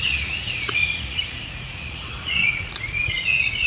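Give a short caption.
Dawn chorus of several songbirds: many overlapping short chirps and whistles, over a steady low rumble.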